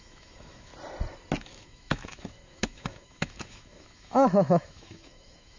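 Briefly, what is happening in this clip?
A machete chopping into a rotting log to split it open for wood-boring grubs.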